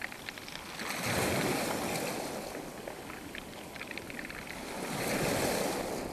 Cayeux-sur-Mer, France - The sea in Cayeux beach
Sound of the sea, with waves lapping on the gravels, in Cayeux. It's a shingle beach. This is the end of the high tide with small waves.
This sound is an anniversary. It's exactly now the 100 days of radio Aporee.
♪ღ♪*•.¸¸¸.•*¨¨*•.¸¸¸.•*•♪ღ♪¸.•*¨¨*•.¸¸¸.•*•♪ღ♪•*•.¸¸¸.•*•♪ღ♪
♪ღ♪░H░A░P░P░Y░ B░I░R░T░H░D░A░Y░░♪ღ♪
*•♪ღ♪*•.¸¸¸.•*¨¨*•.¸¸¸.•*•♪¸.•*¨¨*•.¸¸¸.•*•♪ღ♪••.¸¸¸.•*•♪ღ♪¸.
______(¯`v´¯)_______(¯`v´¯) Thank you udo
____ (¯`(✦)´¯) _____(¯`(✦)´¯)Thank you udo
___¶¶ (_.^._)¶¶___¶¶¶(_.^._)¶¶ Thank you udo
_¶¶¶¶¶¶¶¶¶¶¶¶¶_¶¶¶¶¶¶(¯`v´¯)¶¶Thank you udo
¶¶¶¶¶¶¶¶¶¶¶¶¶¶¶¶¶¶¶¶(¯`(✦)´¯)¶ Thank you udo
¶¶¶¶¶¶¶¶¶¶¶¶¶¶¶¶¶¶¶¶¶(_.^._)¶¶¶Thank you udo
¶¶¶¶¶¶¶¶¶¶¶¶¶¶¶¶¶(¯`v´¯)¶¶¶¶¶¶ Thank you udo
_¶¶¶¶¶¶¶¶¶¶¶¶¶¶¶(¯`(✦)´¯)¶¶¶¶Thank you udo
___¶¶¶¶¶¶¶¶¶¶¶¶¶¶(_.^._)¶¶¶¶Thank you udo
_____¶¶¶¶¶¶¶(¯`v´¯)¶¶¶¶¶¶¶Thank you udo
_______¶¶¶¶(¯`(✦)´¯)¶¶¶¶Thank you udo
_________¶¶¶(_.^._)¶¶¶Thank you udo
___________¶¶¶¶¶¶¶¶Thank you udo
______________¶¶¶Thank you udo